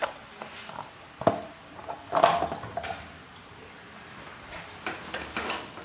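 Scattered clicks and knocks of kitchen handling, the strongest about one and two seconds in, then a steel spatula clinking and scraping in a steel kadai as the noodles are stirred near the end.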